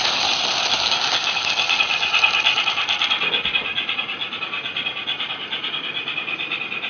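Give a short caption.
Howes DCC sound chip in a model Robinson O4 steam locomotive, playing through the model's small speaker as it runs: a steady rattly running sound.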